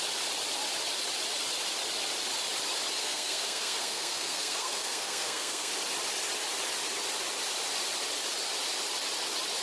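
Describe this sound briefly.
Waterfall plunging into a rock pool: a steady rush of falling water.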